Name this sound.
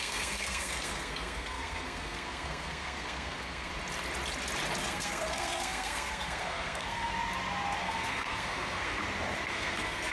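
pouring water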